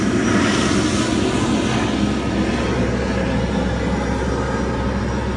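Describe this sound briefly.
Road and engine noise inside a moving car, a steady rumble with a low hum.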